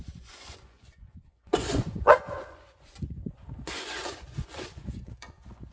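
A snow shovel scraping across packed snow and ice in several short passes, with a dog barking loudly about two seconds in.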